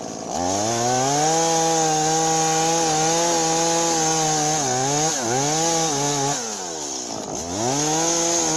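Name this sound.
chainsaw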